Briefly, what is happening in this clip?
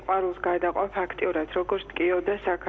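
Speech only: a person talking without pause.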